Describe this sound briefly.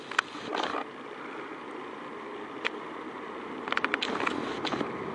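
Jet noise from a climbing Airbus A380's four turbofan engines at takeoff thrust.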